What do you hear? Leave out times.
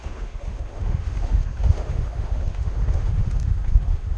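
Wind buffeting the camera's microphone, a low rumble that rises and falls in gusts.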